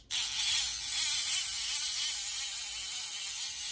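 Sea-fishing reel with a line counter spinning fast: a short clack, then a steady high whirring buzz from about a third of a second in.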